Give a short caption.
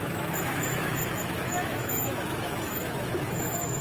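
Steady noise of street traffic mixed with the chatter of a crowded open-air market.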